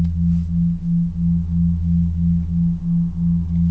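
A low, even tone pulsing about three times a second, over a deeper steady hum.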